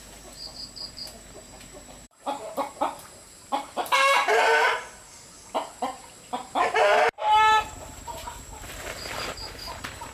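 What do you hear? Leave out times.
Chickens calling over and over.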